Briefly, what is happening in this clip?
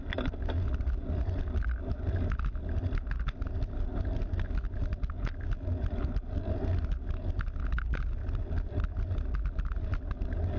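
Steady road and wind rumble heard from a moving cyclocross bike, with frequent small clicks and rattles throughout.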